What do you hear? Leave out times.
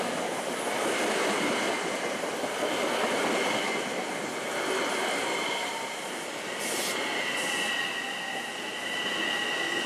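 Long Island Rail Road M7 electric multiple-unit train slowing to a stop at a platform.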